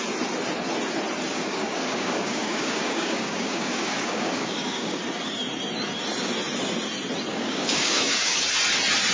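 Storm wind blowing hard with heavy rain, a loud steady rush. About seven and a half seconds in it turns louder and hissier as a stronger gust or burst of rain comes through.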